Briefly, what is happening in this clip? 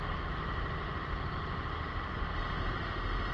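Motorboat running at speed while towing a parasail: steady engine drone mixed with rushing water from the wake and wind.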